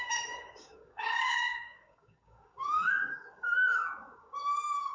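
Blue-fronted amazon parrot calling: a series of about five short, pitched calls near 1 kHz with clear overtones, some sliding up or down in pitch, with brief pauses between them.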